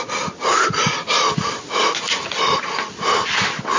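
A man breathing hard in quick gasps, about two a second, just after being startled awake from a nightmare. One sharp click just past halfway.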